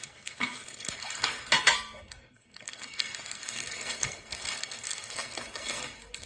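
Clear plastic bag and bubble wrap rustling and crinkling as a wrapped camping coffee pot is lifted and handled, with a few light clinks, loudest about two seconds in.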